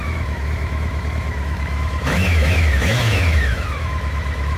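Honda CBR1100XX Blackbird's inline-four engine idling. The revs are dropping back from a blip at the start, then it is blipped twice in quick succession a little over two seconds in and settles back to idle about four seconds in. The owner is asking about an unexplained noise from the bike's left side.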